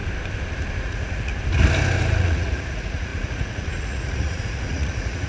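Yamaha Fazer 250's single-cylinder engine idling among the engines of cars stopped in traffic, dulled as if heard through a sealed camera housing. There is a louder swell about one and a half seconds in, and the sound cuts off suddenly at the end.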